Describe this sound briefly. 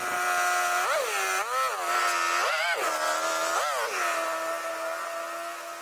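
A high-pitched engine revving up and down in quick repeated blips, dropping back to a steady idle between them.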